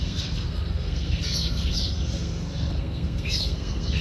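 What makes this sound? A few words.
bird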